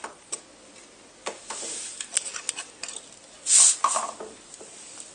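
Handling noise from a homemade ice-cream-stick helicopter with a plastic-bottle body as it is moved about and set down: scattered light clicks and taps, with a louder rustle just before the four-second mark. Its motor is not running.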